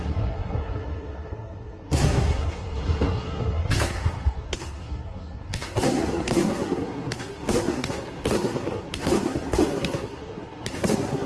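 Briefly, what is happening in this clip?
Aerial firework shells bursting overhead.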